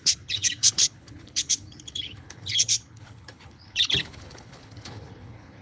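Caged budgerigars chirping: quick clusters of short, sharp, high chirps through the first four seconds, loudest about four seconds in, then only a faint background.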